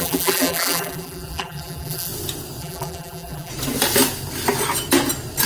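A few scattered light clicks and knocks as kitchen utensils and a plastic container are handled beside a saucepan, over a low steady hum.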